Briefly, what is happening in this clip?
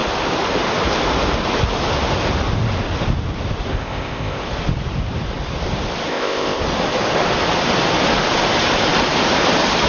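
Ocean surf breaking and washing over a rocky shoreline, swelling louder and easing several times, with wind buffeting the microphone in low rumbling gusts.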